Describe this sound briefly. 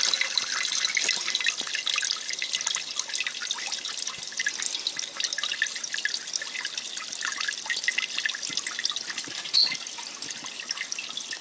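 Thin streams and drops of water from a Kelvin water dropper pattering and trickling into glass beakers, a steady fine splashing.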